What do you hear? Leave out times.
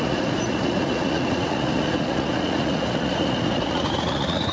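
English Electric Class 40 diesel locomotive running past close by after a brief silence.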